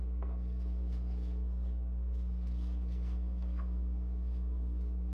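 A steady low electrical hum, with faint soft rustling of fluffy fiberfill stuffing being pulled by hand out of a cloth doll body.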